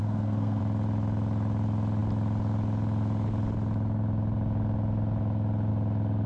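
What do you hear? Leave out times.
2001 Harley-Davidson Road King's Twin Cam 88 V-twin engine running at a steady, unchanging pitch.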